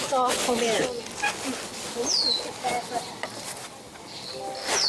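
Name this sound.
bird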